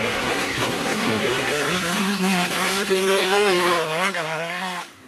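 Enduro motorcycle engine revving hard, its pitch wavering up and down as the throttle is worked, then dropping away sharply about four and a half seconds in.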